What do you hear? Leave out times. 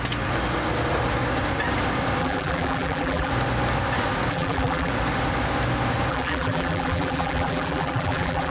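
Putzmeister trailer-mounted concrete pump and the ready-mix truck feeding it running steadily while pumping concrete.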